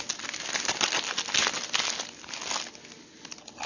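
Plastic wrapping on a sleeve of mini powdered donuts crinkling as it is handled and pushed down into a cup, dense for about three seconds, then quieter with a few crackles near the end.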